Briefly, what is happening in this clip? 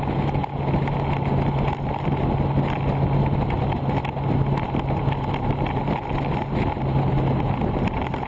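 Vehicle cruising along a road: a steady low engine drone under loud, continuous wind noise on the microphone.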